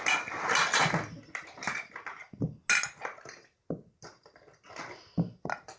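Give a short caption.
Hard plastic toy pieces clattering and rattling in a plastic shape-sorter bucket as a child rummages through them.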